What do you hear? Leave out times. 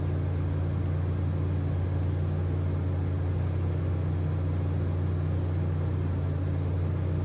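Steady, loud cabin drone of an Embraer E190's General Electric CF34 turbofans and airflow in flight after takeoff, heard inside the cabin beside the engine: a strong low hum under an even rush of air.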